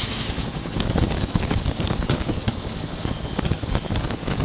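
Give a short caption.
Helicopter hovering close overhead: low rotor chop under a steady high turbine whine, with wind buffeting the microphone.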